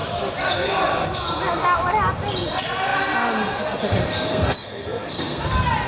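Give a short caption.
A volleyball being struck and bouncing during a rally in a school gym, several sharp hits echoing in the large hall, with players' calls and spectators' voices throughout.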